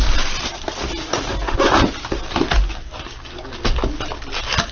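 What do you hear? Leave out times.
Plastic wrap and foil trading-card packs crinkling and tearing as a hobby box is unwrapped and its packs are lifted out and handled, with scattered louder crackles.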